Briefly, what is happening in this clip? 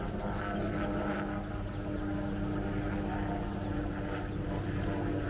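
Wind buffeting the microphone outdoors by the sea, over a steady engine hum.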